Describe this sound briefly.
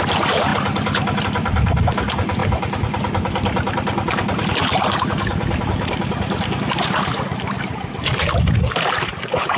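Steady engine hum on a small boat, with wind buffeting the microphone in a few low thumps and some light knocks.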